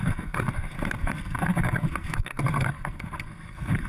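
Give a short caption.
Mountain bike riding fast down a dirt trail: wind buffets the microphone, the tyres rumble over dirt and roots, and the bike rattles with frequent knocks.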